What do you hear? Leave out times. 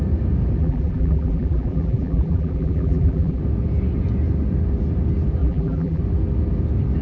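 Airbus A320 cabin noise on approach, heard from a seat over the wing: a steady, loud, low rumble of engines and of airflow over the extended flaps, with a faint steady hum.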